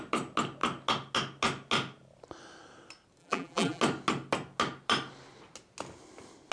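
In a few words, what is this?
hammer on anvil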